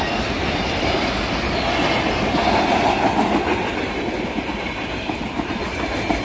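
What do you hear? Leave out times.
Freight train wagons rolling past close by, their wheels rumbling and clacking over the rails, with a wheel squeal that comes and goes.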